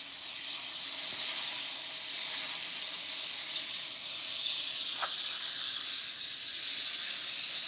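Liquid nitrogen hissing faintly and steadily as it runs from a hose nozzle into a frozen sample aliquotter's tank and boils off into fog as the tank fills.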